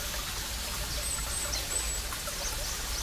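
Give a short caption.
Small mountain stream trickling over granite rocks, with cicadas buzzing high and steady and a few short bird chirps.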